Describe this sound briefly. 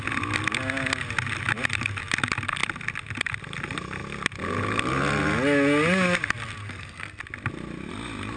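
Enduro dirt bike engine under way on a trail, heard from on the bike, its revs rising and falling repeatedly with several sharp climbs as the throttle is opened through the gears.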